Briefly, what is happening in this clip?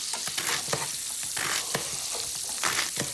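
Monkfish pieces sizzling in butter and oil in a frying pan, with irregular clicks and scrapes of a spatula against the pan as they are turned.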